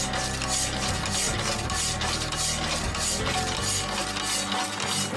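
Old power hacksaw, its blade stroking back and forth through steel railway track, each cut stroke scraping at a steady rhythm of about three a second over the hum of its small drive motor.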